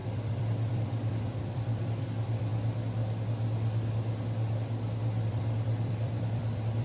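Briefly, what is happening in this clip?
A steady low mechanical hum that holds one pitch and level throughout, with a faint hiss over it.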